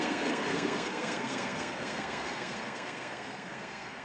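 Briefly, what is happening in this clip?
Tatra T3 tram passing close by on street track.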